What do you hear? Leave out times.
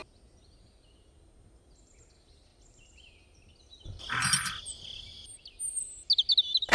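Small birds chirping in short bursts, with a few sharp clicks.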